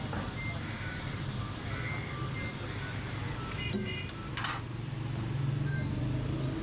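Noisy street-stall ambience: a steady low rumble, with a sharp click about three and a half seconds in and a brief swish just after.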